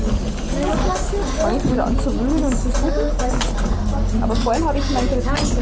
clothes shop in the main station mall. recorded june 6, 2008. - project: "hasenbrot - a private sound diary"